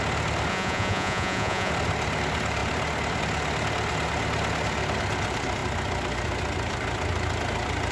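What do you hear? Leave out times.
Ford 8N tractor's four-cylinder flathead engine idling steadily at a fast idle of around 900 rpm while its carburetor idle and throttle-stop screws are adjusted.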